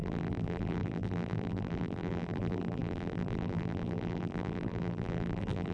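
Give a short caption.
Steady cabin noise on an Airbus A320 flight deck while it taxis on idle engines: a loud, even rumble and hiss with a faint high whine.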